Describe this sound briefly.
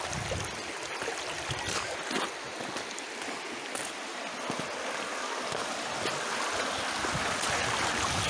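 Shallow mountain creek running over stones and gravel, a steady rush of water, with a few sharp clicks on top.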